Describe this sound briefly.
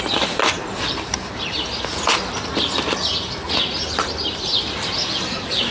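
Small birds chirping in high, scattered bursts.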